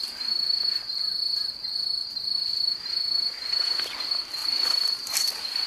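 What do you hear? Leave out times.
An insect chirping in a fast, even pulsing rhythm.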